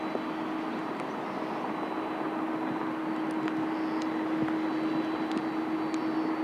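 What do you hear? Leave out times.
Jet airliner engines running: a steady rushing drone with a held hum in it, slowly growing louder.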